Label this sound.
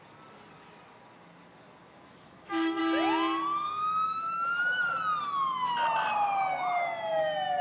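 siren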